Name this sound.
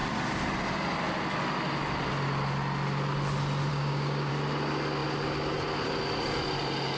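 truck engine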